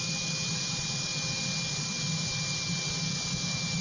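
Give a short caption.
Light training aircraft's cabin noise on final approach: a steady hiss with a low engine drone underneath and a thin high whine that drifts slightly up in pitch and back down.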